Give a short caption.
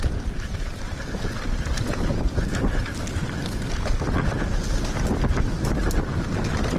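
Mountain bike ridden down a rough, grassy dirt trail: wind buffets the microphone over a steady rumble of tyres on the ground, with frequent sharp clicks and rattles from the bike over the bumps.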